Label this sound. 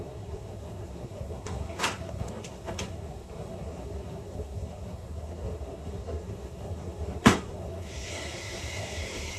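blower motor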